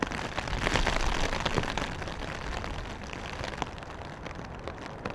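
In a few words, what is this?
rain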